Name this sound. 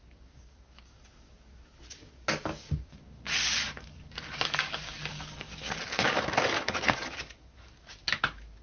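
paper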